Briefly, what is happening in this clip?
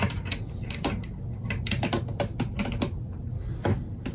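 Small metal parts clicking and tapping as a screw mandrel, washer and thin metal disc are handled and fitted in a drill chuck.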